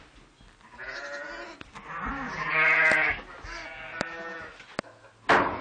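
Sheep bleating in a pen: three drawn-out bleats, the loudest about halfway through. A few sharp knocks and a loud scuffling noise follow near the end.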